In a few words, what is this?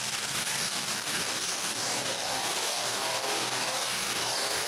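truck engine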